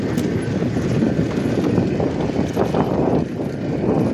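Vehicle rattling and clattering irregularly as it jolts down a rough, rutted dirt track, with a steady rumble of road noise underneath.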